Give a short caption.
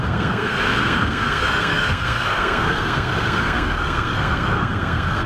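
Loud, steady rush of freefall wind buffeting the microphone during a skydive.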